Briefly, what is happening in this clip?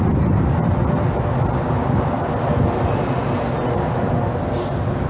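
City street traffic.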